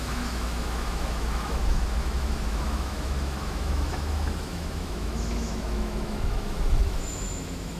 Sunday soundscape on my window. Juozapas Kalnius
Klaipėdos apskritis, Lietuva, June 2020